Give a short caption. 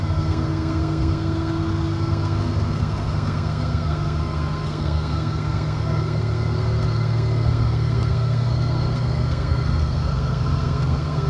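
Airliner engines running at taxi power, heard inside the cabin as a steady low hum with thin, steady high whines over it and a faint tone that slowly rises in pitch.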